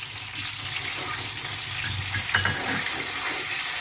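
Whole boiled eggs sizzling steadily as they fry in hot mustard oil with turmeric in an aluminium kadai, with a few short scrapes of the spatula against the pan about halfway through.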